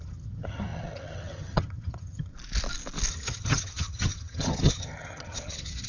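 Close-up handling noise in a small fishing boat: rustling and crinkling with a cluster of sharp knocks and taps between about three and five seconds in, the loudest near the end of that cluster.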